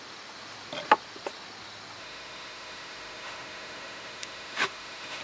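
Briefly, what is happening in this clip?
Scattered short knocks and clicks of wooden boards and hand tools being picked up, set down and handled.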